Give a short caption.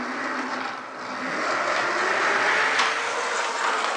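O scale model trams running on their track.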